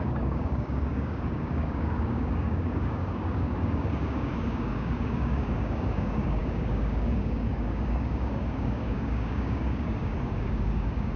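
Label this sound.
road traffic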